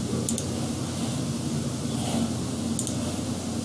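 Two computer mouse clicks, each a quick press and release, about half a second in and again about three seconds in, over faint room hiss.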